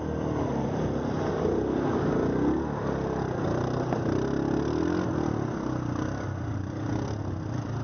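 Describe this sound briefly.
ATV engines running as the quads ride through a muddy bog trail.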